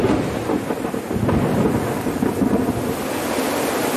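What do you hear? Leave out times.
Heavy rain falling on tent flysheets, a tarp and forest foliage, with deep rolls of thunder.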